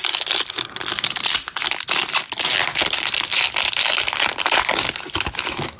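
Foil wrapper of a hockey card pack crinkling and tearing as it is ripped open, a dense run of crackles that thins out and stops about five and a half seconds in.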